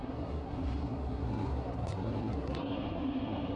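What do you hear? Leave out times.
Fukuoka City Subway 1000-series train running through a tunnel, heard from inside the car: a steady rumble of wheels on rail with a constant low hum.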